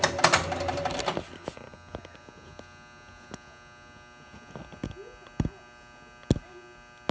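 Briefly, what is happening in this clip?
1977 Williams Argosy electromechanical pinball machine at work.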